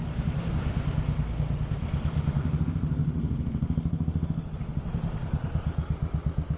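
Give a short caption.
Royal Enfield single-cylinder motorcycle engine running under way, heard from the rider's seat.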